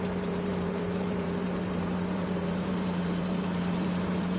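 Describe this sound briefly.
A large truck's engine running as it drives, a steady low hum with road noise.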